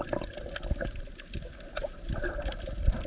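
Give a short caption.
Water rushing and gurgling around a submerged camera, heard underwater, in irregular muffled surges as the swimmer moves over the reef.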